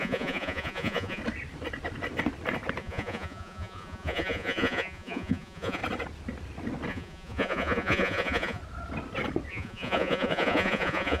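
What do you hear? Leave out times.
Fingers rubbing and pressing along the edge of a woofer's surround as it is glued back onto the speaker's metal frame.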